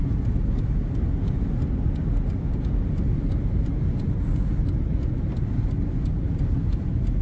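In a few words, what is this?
car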